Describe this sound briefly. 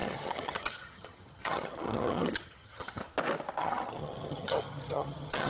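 Skateboard wheels rolling on concrete, broken by several sharp clacks of the board popping and landing.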